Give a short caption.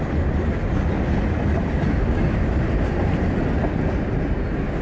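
Freight train of tank cars and covered grain hopper cars rolling past close by. The wheels on the rails make a steady rumble, with occasional ticks and clacks.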